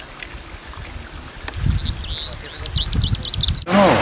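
A small bird singing a run of quick, high, arched notes that come faster and faster, starting about two seconds in, over an intermittent low rumble.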